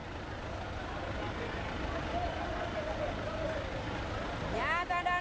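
Busy street ambience at a bus stage: a steady low rumble of vehicle engines and traffic under indistinct voices. Near the end a loud voice calls out.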